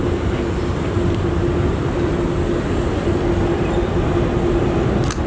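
Steady noise of trucks and traffic, with a steady hum running under it. A single sharp click about five seconds in.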